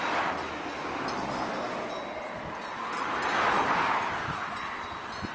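Bells on a flock of grazing sheep tinkling faintly and irregularly, under a rushing noise that swells about half a second in and again around three and a half seconds in.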